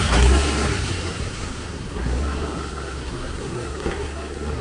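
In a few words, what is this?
car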